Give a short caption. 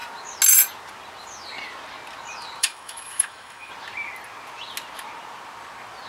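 Scattered light metallic clicks and taps from an ABUS D6 euro cylinder lock being handled and worked with a pick tool in its keyway.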